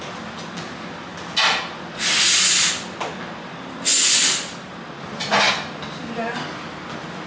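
Curtains drawn along their track: a sharp clack, two sliding swishes of the runners, each under a second, then another clack.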